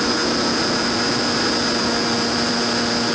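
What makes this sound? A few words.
RC plane motor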